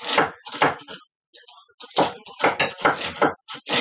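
Kitchen knife chopping vegetables on a wooden cutting board: a few chops, a pause of under a second about a second in, then a quicker, uneven run of about ten chops.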